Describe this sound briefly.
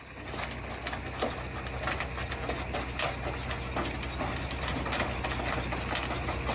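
Recovery truck's engine running steadily as its winch hauls a locked-up Land Rover Discovery 4 up the tilted bed, with scattered light clicks and clanks.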